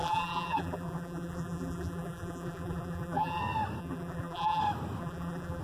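Three short pitched calls from an unseen animal, each arching up and then down in pitch. One comes just after the start, and two shorter ones come close together a little past the middle. The listener takes the caller for a bird of prey, possibly an eagle, but the species is unidentified.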